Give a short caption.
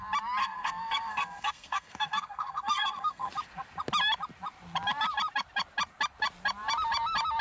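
Geese honking and clucking in rapid, high-pitched calls as a flock works over the decoys.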